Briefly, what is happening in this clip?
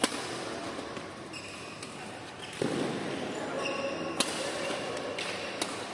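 Badminton racquets striking a shuttlecock in a rally: several sharp smacks.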